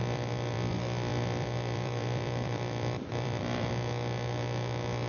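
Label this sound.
mains hum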